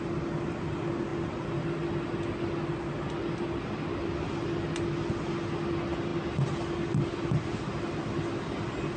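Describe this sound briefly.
Steady hum of an Auckland AM class electric train standing at a platform.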